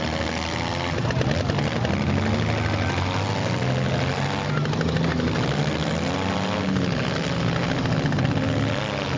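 Several compact-car engines revving hard at once, their pitch rising and falling as the derby cars push against one another.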